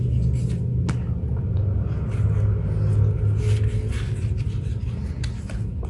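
Photocards and a card cut-out being handled, with light paper rustles and a few small ticks, over a steady low hum.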